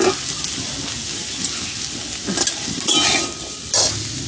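A steel spatula scraping and clinking against a steel karahi of cooked vegetables, with several sharp metal clinks. The loudest clink comes about three seconds in. A faint sizzle of the still-hot food runs underneath.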